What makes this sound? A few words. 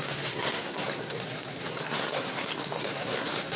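plastic bag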